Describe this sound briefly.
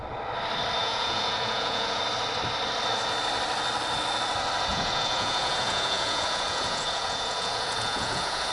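Model train running on the layout track.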